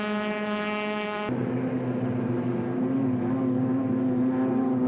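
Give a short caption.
Outboard engines of racing boats running at full speed: a loud, steady, high engine note with many overtones, its pitch slowly falling as the boats pass.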